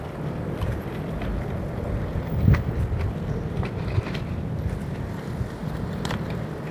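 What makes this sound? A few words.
wind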